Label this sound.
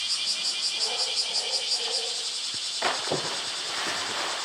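water splashing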